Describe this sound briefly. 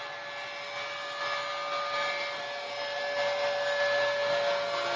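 A wood router spins with a steady whine while the stepper motors of a homebuilt drawer-slide CNC machine drive it through a v-carve in pine. Under the whine, short motor tones jump from pitch to pitch as the axes move.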